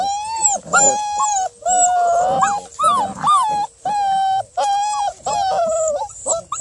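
Redbone coonhound puppies whining: a run of about ten high-pitched, drawn-out whines, one after another.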